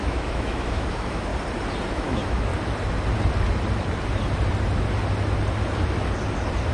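Steady outdoor noise of a flowing, shallow river, with a low rumble underneath that grows stronger about two and a half seconds in.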